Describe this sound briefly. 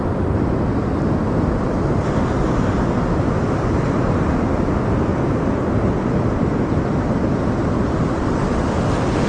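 Ocean surf washing steadily on the beach, with wind buffeting the microphone.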